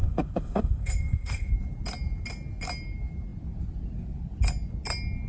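A hen pecking the metal bars of a toy xylophone, striking about eight bright ringing notes in an irregular run, each note hanging on briefly. They come in a cluster over the first few seconds and then again near the end. Four quick, duller knocks come first.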